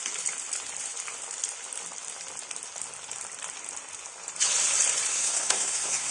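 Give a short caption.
Batter-coated chicken pieces deep-frying in hot oil in a kadai.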